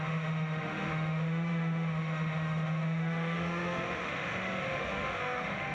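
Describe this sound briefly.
Crate modified race car's V8 engine at racing speed, heard from inside the cockpit: loud and continuous.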